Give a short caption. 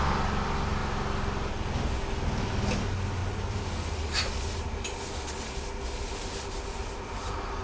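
A 1948 GMC Silversides bus's Detroit Diesel 6-71 two-stroke diesel running on the road, heard from inside the cab.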